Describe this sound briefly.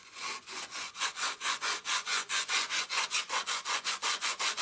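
Hand sanding of body filler on a car's gauge bezel panel with a sanding block.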